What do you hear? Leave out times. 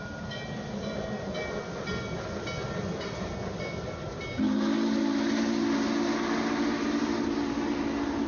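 Norfolk & Western Class J 611 steam locomotive passing.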